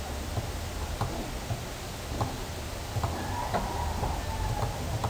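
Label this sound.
computer mouse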